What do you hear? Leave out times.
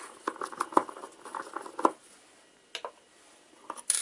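Small screws being backed out of the head of a 1920 Millers Falls No. 772 bit brace with a screwdriver: a long, dense scratchy rattle of clicks as the screws turn, in two stretches.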